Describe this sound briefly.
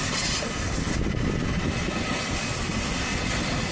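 An ICE 4 electric high-speed train running through the station and moving away, with a continuous rumble of wheels on rail.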